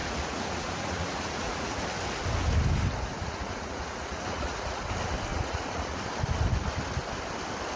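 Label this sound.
wind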